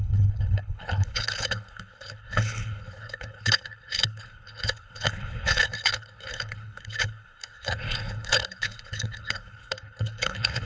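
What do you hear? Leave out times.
Underwater sound heard through the waterproof housing of a GoPro Hero 2 mounted on a cod jigger as it is jigged: a muffled rush of water with many quick clicks and knocks.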